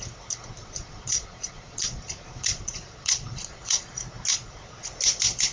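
A pair of scissors with blue handles snipping open and shut, the blades clicking sharply about once every half second or so, then four quick snips in a row near the end.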